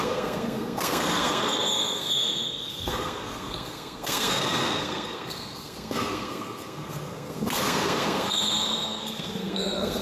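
Badminton rackets striking the shuttlecock three times in a rally, each hit sharp and loud with a long echo off the hall, with short high squeaks between the hits.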